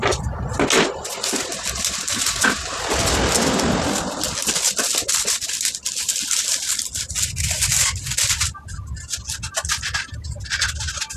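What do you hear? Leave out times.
Hands handling and crinkling plastic and foil wrapping on a tabletop, with several sharp clicks and taps.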